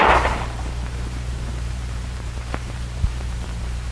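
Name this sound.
pistol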